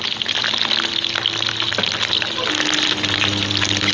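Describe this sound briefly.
Frankfurter sausages sizzling in hot oil in a non-stick frying pan, a steady dense crackle of fine pops throughout.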